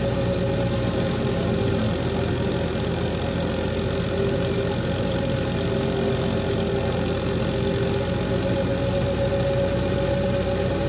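Tractor-powered wheat thresher running steadily: the tractor engine's drone and the thresher's hum, with a constant high whine on top.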